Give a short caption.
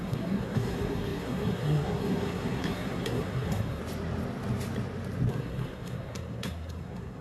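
Wire balloon whisk beating thick banana cake batter in a ceramic bowl: a steady wet churning, with the whisk's wires ticking and clinking against the side of the bowl.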